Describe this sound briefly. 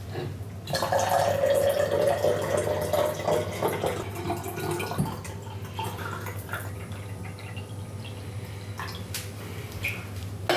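A plate is set down on the table with a sharp knock.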